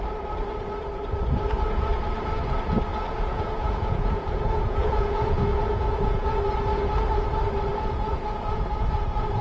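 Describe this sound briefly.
Electric bike's drive motor whining steadily at cruising speed, a high hum of several pitches held even throughout, over low wind and tyre rumble.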